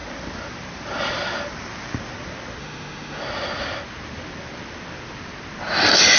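A person breathing close to the microphone: two faint breaths, then a louder breath near the end.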